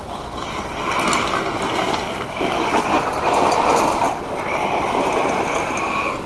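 1/8-scale RC car with a Castle Sidewinder 2200 kV brushless motor system driving fast on gravel: motor whine and tyres crunching and throwing gravel, loudest about three to four seconds in as it passes close, then going on as it speeds off.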